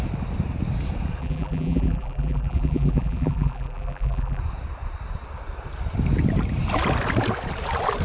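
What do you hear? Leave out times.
River water flowing steadily over a rocky bed.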